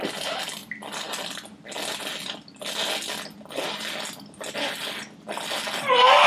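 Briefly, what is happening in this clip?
A person chugging from a bottle.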